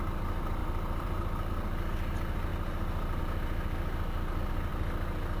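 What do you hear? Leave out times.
Mercedes-Benz O405 N city bus's rear-mounted six-cylinder diesel idling steadily while standing.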